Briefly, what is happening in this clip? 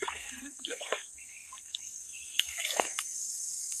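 Shallow stream water sloshing and splashing now and then as a man wades and works brush and a bamboo fish trap into place. Behind it is a steady high-pitched insect drone.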